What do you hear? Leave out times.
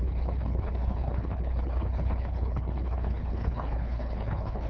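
Single-engine Cessna's piston engine and propeller droning steadily, heard inside the cockpit while the plane rolls along the runway after landing.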